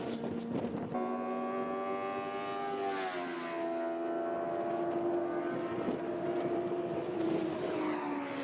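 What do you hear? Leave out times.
Classic racing sidecar outfits going flat out along the straight, their engines running at high revs.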